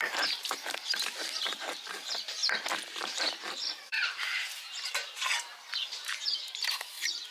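A stone grinding roller rubbed back and forth over a flat grinding stone, crushing a wet pickle paste: quick, irregular gritty scraping strokes that thin out about halfway through.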